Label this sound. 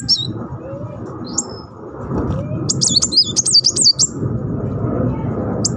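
sunbird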